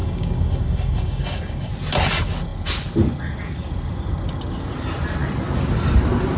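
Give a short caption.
Low steady hum.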